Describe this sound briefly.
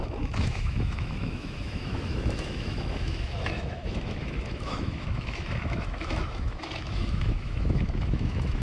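Mountain bike descending a rough trail at speed: wind buffeting the microphone and tyres rolling over dirt and gravel, with the bike rattling and knocking over bumps.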